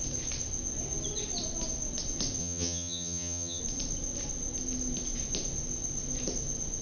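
Steady high-pitched cricket trill running without a break, with a few short high chirps and faint clicks over it.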